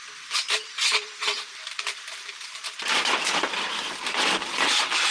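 Dented metal stovepipe being worked down over a stove's damper collar. Light metallic clicks and ringing come first, then, about three seconds in, a run of harsh metal-on-metal scraping as the tight pipe is forced on.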